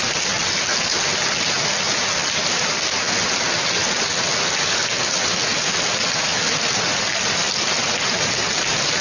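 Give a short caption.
Steady rain falling on wet paving and plants: an even hiss with many individual drops ticking through it.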